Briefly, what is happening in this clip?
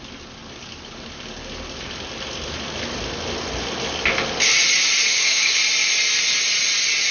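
Novatec D902SB-B12-11S rear hub's 40-engagement-point freehub ratcheting as the wheel coasts.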